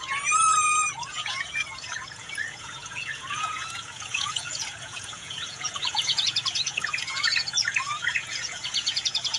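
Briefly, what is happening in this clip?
Birds chirping and whistling in a busy chorus, with short rapid trills that come in several bouts.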